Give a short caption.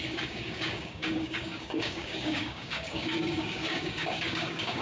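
Pigeons cooing in a run of low, repeated coos, with scattered sharp clicks and taps.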